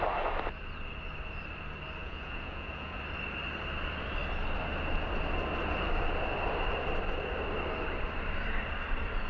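Turbine aircraft engines running with a steady high whine over a broad rushing noise, growing louder about four seconds in.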